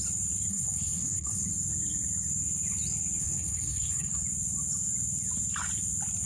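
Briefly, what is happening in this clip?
Rural outdoor ambience.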